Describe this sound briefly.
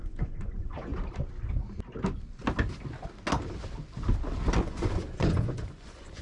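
A string of knocks and clunks from things being handled and set down aboard a small boat.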